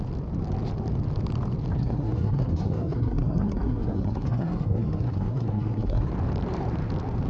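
Wind buffeting the action camera's microphone while cycling, a steady low rumble, with scattered small ticks and rattles from the ride.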